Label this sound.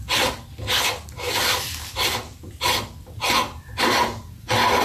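meat grinder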